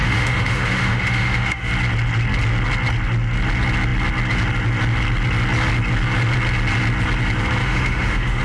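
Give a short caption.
Polaris RZR race car's engine running hard at steady high revs, with wind and rough-terrain noise from an exposed onboard camera.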